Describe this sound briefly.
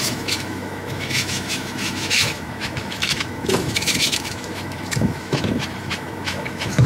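Chef's knife cutting bell peppers and cucumber on a wooden cutting board: scattered taps and slices.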